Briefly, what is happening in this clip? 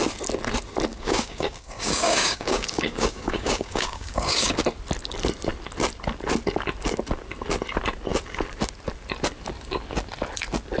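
Close-miked eating sounds: steady chewing, biting and crunching.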